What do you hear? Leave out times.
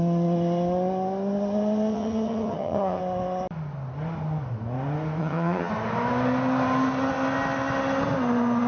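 Front-wheel-drive rally car engines, among them a Ford Focus rally car, revving hard on a gravel stage: the pitch climbs under acceleration and drops sharply at each gear change or lift, over and over.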